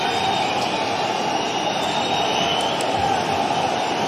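Football stadium crowd: a steady roar from the away supporters with faint whistles, protesting the referee's decision to wave play on after a tackle.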